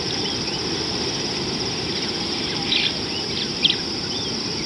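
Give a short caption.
Steady high-pitched insect chorus.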